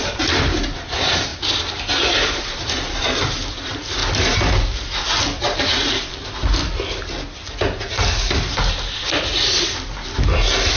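Cord and wooden blocks being handled on a guitar soundboard during a Spanish-method glue-up: the string rubs and draws across the wood while the blocks knock lightly, several times and at irregular intervals.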